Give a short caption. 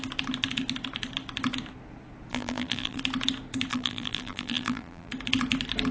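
Continuous typing on a Cannonkeys Satisfaction75 mechanical keyboard with lubed and filmed JWK Giants switches in an FR4 plate, burger-mounted, under GMK keycaps. A dense stream of keystrokes, broken by a few short pauses.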